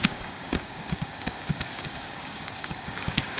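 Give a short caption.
Computer keyboard being typed on.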